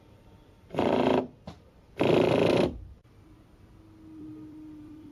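Two short, loud bursts of buzzing whirr from small DC motors, each under a second, about a second apart. After them comes a faint steady hum.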